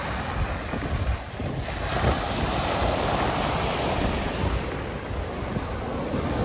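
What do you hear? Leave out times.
Small waves breaking and washing up the beach.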